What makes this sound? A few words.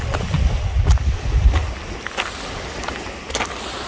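footsteps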